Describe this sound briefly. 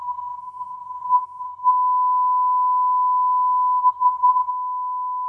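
A steady, unbroken 1 kHz line-up test tone, a single pure pitch held without change, of the kind recorded at the head of a broadcast tape.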